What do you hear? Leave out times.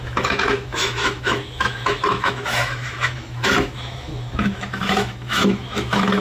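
Scissors cutting through a stiff paper-mache hat box: irregular crunching snips, with the cardboard rubbing and rustling as the box is turned.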